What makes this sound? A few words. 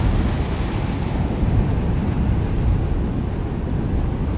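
ocean waves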